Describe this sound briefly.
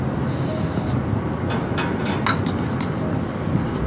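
A cat purring steadily close to the microphone while it is being stroked.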